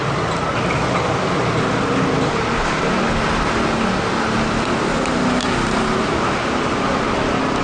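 Steady street background noise of traffic and a low machine hum around a street food stall, with three short sharp clicks a little past halfway.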